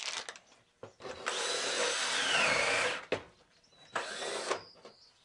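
Cordless drill driving screws in two runs: a two-second run whose whine drops in pitch as the screw tightens, then a short burst about four seconds in. A plastic parts packet crinkles at the very start.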